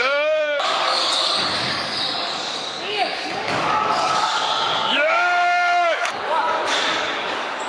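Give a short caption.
Live basketball game sound in a large gym: the ball bouncing on the court, players and spectators calling out, and a few short shoe squeaks on the floor.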